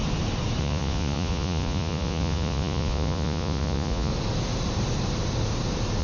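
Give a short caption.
Steady rushing machine-room noise of an E 94 electric locomotive running.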